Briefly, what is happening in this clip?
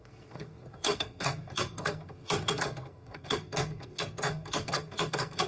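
Electromechanical stepper unit of a Gottlieb Card Trix pinball machine being stepped by hand.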